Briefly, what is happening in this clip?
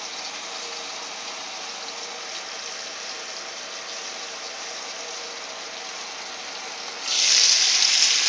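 Floured squirrel pieces pan-frying in oil in a covered skillet: a muffled sizzle under a steady hum.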